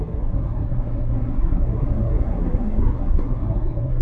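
A 1995 Mercedes-Benz C180 (W202) with its 1.8-litre M111 four-cylinder engine accelerating under heavy throttle, heard from inside the cabin as a steady engine drone mixed with road noise. The pull is slow: the engine is weak at low revs and only makes its power above about 5000 rpm.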